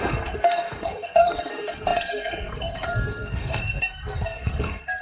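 Several cowbells on grazing cattle clanking and ringing irregularly, many bells of different pitches overlapping.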